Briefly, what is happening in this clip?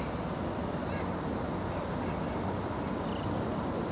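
Outdoor riverside ambience.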